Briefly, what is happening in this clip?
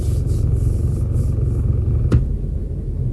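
Low, steady rumble of a car idling at a standstill, heard from inside the cabin, with a few light clicks.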